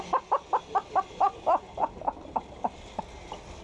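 A person laughing hard: a long run of quick 'ha' pulses, about four a second, that slowly spread out and fade.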